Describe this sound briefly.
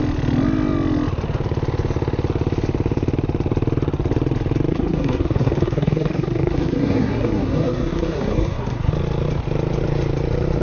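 KTM 300 EXC two-stroke enduro bike engine running under way on a trail ride, its pitch rising and falling as the throttle opens and closes.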